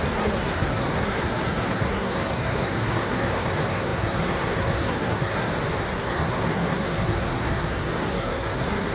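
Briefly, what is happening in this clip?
Muddy flash-flood torrent rushing across a wide wash: a loud, steady noise of fast-flowing water.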